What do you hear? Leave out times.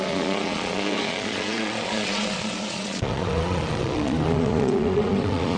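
Racing car engines revving hard as they accelerate down a sprint strip. The pitch climbs and falls back again and again at the gear changes. The sound jumps abruptly a few times, where separate runs are strung together.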